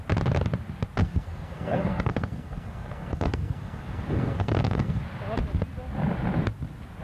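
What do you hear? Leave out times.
Daytime fireworks: aerial bombs bursting overhead in a rapid, irregular volley of sharp bangs, some in quick clusters, with a deep rumble rolling on between them.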